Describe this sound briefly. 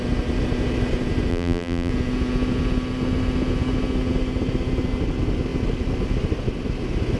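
Two-stroke Yamaha TZR50 engine with a 70cc big-bore kit running at steady road speed under heavy wind rush on the microphone. The engine note holds a fairly even pitch.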